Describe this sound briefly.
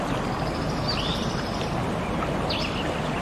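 A babbling brook: water running steadily, with frequent short, high chirps from small birds over it.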